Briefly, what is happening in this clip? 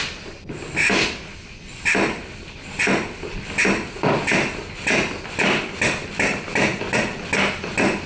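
Hand-pumped vacuum oil extractor being pumped: a few slower strokes.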